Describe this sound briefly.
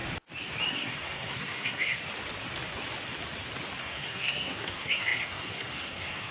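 Heavy rain falling steadily.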